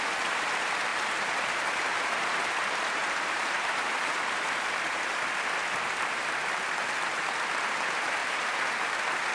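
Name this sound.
applause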